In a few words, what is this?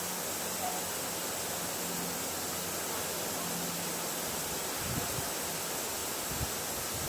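ambient noise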